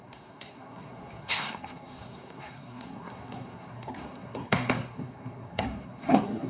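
Wooden spoon stirring thick cooked lentil dal in a metal pot, with scattered knocks and clinks of the spoon against the pot, the loudest in the second half, over a low steady hum.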